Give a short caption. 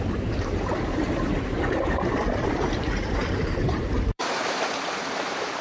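Seawater washing and lapping against shoreline rocks, a steady rushing wash.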